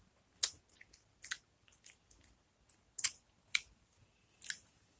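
Wet mouth sounds of someone sucking and biting a raw lemon slice: about half a dozen short, sharp smacks, irregularly spaced.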